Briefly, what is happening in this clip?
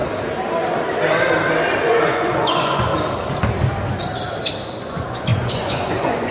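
Live sound of a basketball game in a gym: a ball bouncing on the hardwood court with sharp knocks scattered throughout, under players' and spectators' voices calling out.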